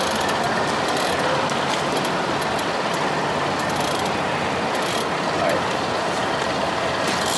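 Penn Conflict 8000 spinning reel's drag clicking faintly and irregularly as a hooked white sturgeon pulls line against the bent rod, over a steady background hiss.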